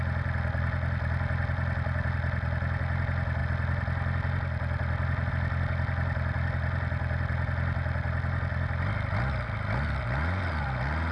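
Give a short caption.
1978 Honda GoldWing's flat-four engine idling steadily.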